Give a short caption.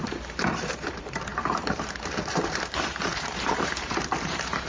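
Hands rummaging through goods in a cardboard shipping box: irregular rustling and crinkling of plastic-wrapped items and cardboard with light knocks.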